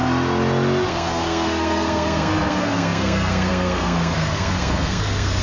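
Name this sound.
car engine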